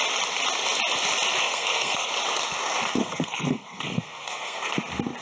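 Audience applauding steadily, then thinning out with a few low thumps near the end.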